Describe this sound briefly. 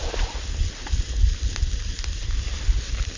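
Rain, in a series of abruptly changing stretches.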